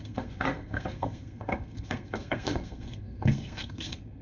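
A deck of tarot cards being shuffled by hand: a run of quick soft slaps and rustles of card on card. About three and a half seconds in there is one louder thump.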